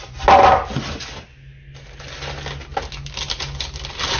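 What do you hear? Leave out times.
Cardboard box and polystyrene foam packaging being handled.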